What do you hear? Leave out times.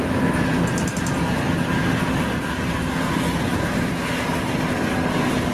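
Cabin noise of a Mercedes-Benz OH 1626 coach at highway cruising speed: a steady drone of the engine mixed with tyre and road noise.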